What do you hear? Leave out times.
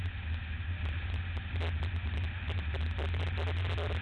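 Motorcycle riding at road speed, heard from the bike: a steady low drone from the engine and wind over the microphone, under a loud rushing wind noise.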